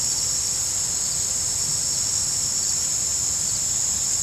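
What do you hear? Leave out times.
Outdoor field ambience built in sections.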